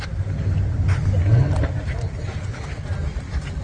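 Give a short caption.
Low, fluttering rumble of wind on the microphone, with a few light clicks.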